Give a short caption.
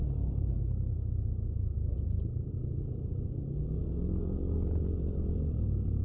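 Yamaha Mio Aerox 155's single-cylinder 155 cc four-stroke scooter engine running while riding slowly through traffic, its pitch rising and falling with the throttle.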